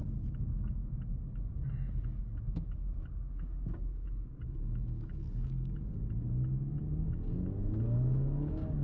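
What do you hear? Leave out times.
Mazda 3's 2.5-litre four-cylinder engine fitted with an AEM cold air intake, heard from inside the cabin while driving. Its pitch rises and falls several times as the car accelerates and eases off, with steady road rumble underneath. The intake note is really aggressive under throttle.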